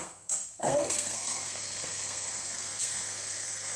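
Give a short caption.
Water running from a refrigerator door dispenser into a glass, with the dispenser's steady low hum.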